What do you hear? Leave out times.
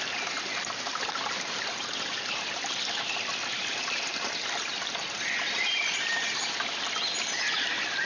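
Water trickling steadily.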